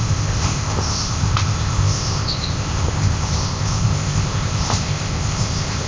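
Outdoor ambience: a steady low rumble of wind on the microphone, with a few faint high chirps and one sharp click about one and a half seconds in.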